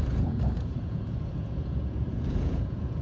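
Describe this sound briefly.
Steady low road rumble of a moving car heard from inside the cabin, with a few short knocks from bumps.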